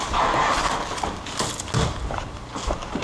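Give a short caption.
Footsteps and handling noise while moving about a kitchen.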